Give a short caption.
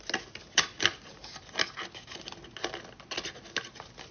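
Plastic phone mount with stiff strap tabs and clips being handled: irregular sharp clicks, taps and rattles.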